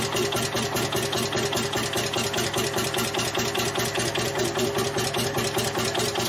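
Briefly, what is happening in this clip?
45 PS Lanz Bulldog tractor's single-cylinder, two-stroke hot-bulb engine running at a slow idle, with its characteristic even pop-pop firing beat.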